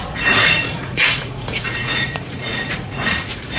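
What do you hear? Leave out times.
A metal hoe blade knocking against brick paving.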